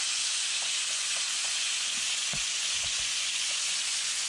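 Chunks of carne de sol frying in very hot margarine in a pan: a steady, loud sizzle with a few light ticks about a second to three seconds in.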